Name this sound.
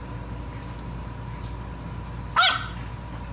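dog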